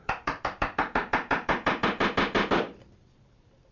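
Bench chisel struck in quick light taps, about eight a second for some two and a half seconds, chopping down into the knife line to clear waste between dovetail pins.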